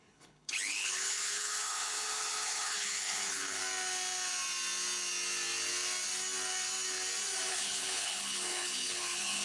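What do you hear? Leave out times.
Dremel rotary tool with a small sanding drum running at high speed, sanding the inside of holes in a carbon fibre sheet.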